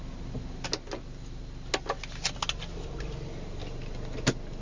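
2006 Honda Accord automatic engine running at low speed, a steady low hum heard from inside the cabin, with sharp irregular clicks and rattles in pairs and clusters, the loudest about four and a half seconds in.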